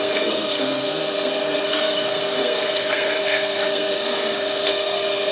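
Old Tinius Olsen universal testing machine running with a steady hum, with a few faint clicks.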